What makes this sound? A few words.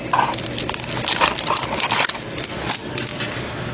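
handling noise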